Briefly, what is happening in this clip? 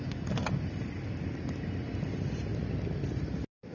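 Firewood burning in a clay mud stove, crackling with irregular sharp pops. Before that, faint bird chirps over quiet outdoor background.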